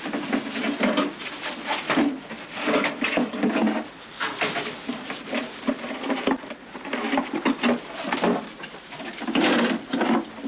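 Irregular clattering and rattling of wire-mesh mink cages and their nest boxes, a quick run of knocks with short pauses.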